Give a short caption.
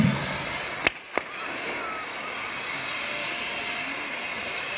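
Fountain fireworks on a hand-carried fire-bull frame hissing steadily as they spray sparks.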